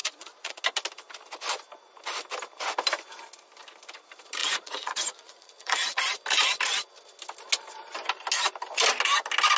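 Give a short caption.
Irregular knocks, clicks and clatter of work on wooden stud-wall framing.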